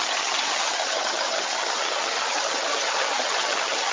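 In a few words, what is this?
stream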